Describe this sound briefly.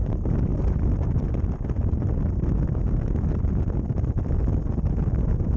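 Steady wind noise on the microphone of an ice boat sailing at speed, mixed with the rush of its steel runners on the ice.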